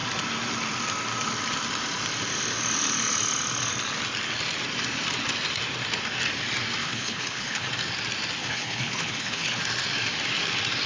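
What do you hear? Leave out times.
HO scale model freight train running along the track: a steady rolling hiss of the cars' wheels on the rails, with many quick clicks and rattles as the wheels cross the track.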